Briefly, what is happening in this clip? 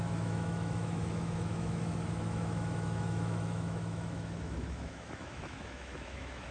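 Viking 130 aircraft engine and propeller droning steadily in cruise, heard from inside the cabin.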